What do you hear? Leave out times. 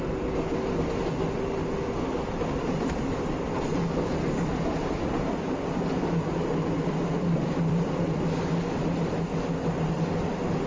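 Electric passenger train running along single track, heard from inside the driver's cab: a steady rumble of wheels on rail with a motor hum.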